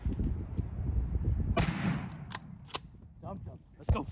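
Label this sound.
shotgun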